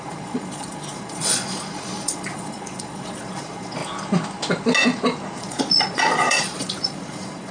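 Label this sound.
cutlery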